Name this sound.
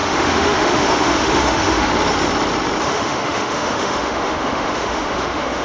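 sawmill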